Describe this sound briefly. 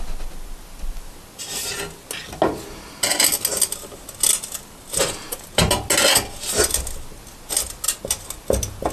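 Irregular metallic clinks, knocks and scrapes of a steel rod worked against the thin steel brim of an old helmet as its dents are straightened.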